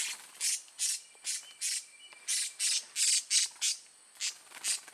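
Blue-crowned hanging parrot (serindit), just caught, giving a rapid run of short, shrill, harsh squawks, roughly two a second.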